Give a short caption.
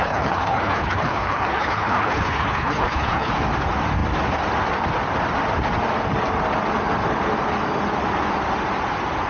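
Steady noise of heavy road vehicles running.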